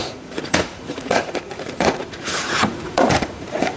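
A VHS cassette being pulled out of its cardboard sleeve and handled: cardboard and plastic scraping and rustling, with several sharp clicks and knocks from the plastic cassette.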